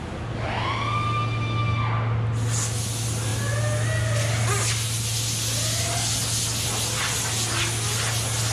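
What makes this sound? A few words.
air blow gun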